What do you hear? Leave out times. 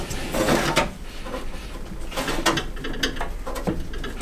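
Hands working a welded steel intake pipe into its rubber coupler and fitting a hose clamp: irregular metal clicks, knocks and rubbing.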